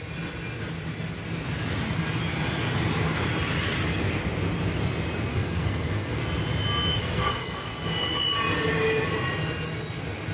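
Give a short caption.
Double-stack container train of loaded well cars rolling past at close range: a steady rumble of wheels on rail.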